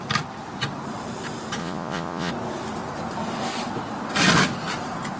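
Handling of a wooden board on a wooden workbench: a couple of light taps, faint rubbing, then a brief louder scrape about four and a half seconds in.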